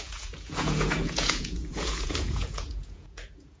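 A person's stomach growling: a low gurgling rumble from about a second in, lasting roughly two seconds. It follows a brief crinkle of a small plastic packet handled at the start.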